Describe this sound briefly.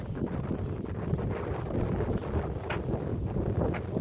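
Wind buffeting the microphone outdoors, a steady low rumble with a few short crackles scattered through it.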